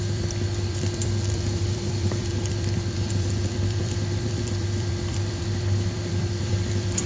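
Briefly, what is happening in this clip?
Gram-flour pakoras deep-frying in hot mustard oil in an iron kadhai: a steady sizzle with fine crackling, over a steady low hum.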